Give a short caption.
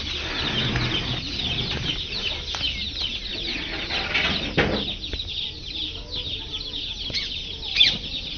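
Chickens clucking against a steady high-pitched chirring, with a few sharp clicks.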